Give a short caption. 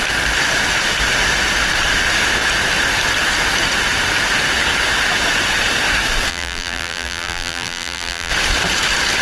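Steady rushing of a river rapid's white water, with irregular low thumps of wind buffeting the microphone now and then.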